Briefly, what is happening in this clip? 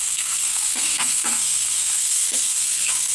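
Chillies, tomato and salted anchovies sizzling in oil in an aluminium wok, with a metal spatula scraping and clinking against the pan as the stir-fry is tossed.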